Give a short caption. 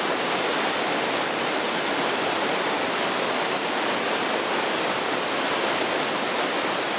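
Niagara's Bridal Veil Falls crashing onto the boulders at its base.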